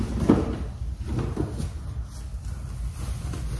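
Groceries being handled and unpacked: a few light knocks and rustles of bags in the first second and a half, then fainter rustling.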